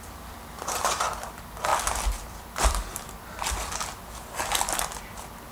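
Wet parchment paper being crumpled and shaken out by hand, a string of irregular crinkling rustles.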